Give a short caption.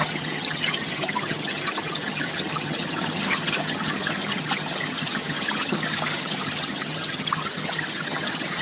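Steady trickle of water from a small spout falling into a shallow stone channel, with a few short clicks.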